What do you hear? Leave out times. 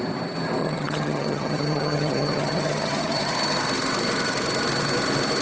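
2014 Chevrolet Cruze's Ecotec four-cylinder engine idling steadily.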